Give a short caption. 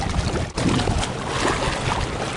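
Wind on the microphone and sea water slapping against concrete breakwater blocks.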